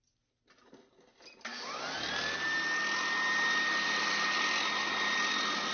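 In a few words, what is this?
vacuum cleaner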